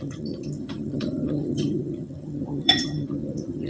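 Metal fork and spoon clinking and scraping against a ceramic noodle bowl during eating, with a sharp clink about three seconds in. A recorded Islamic sermon plays faintly underneath.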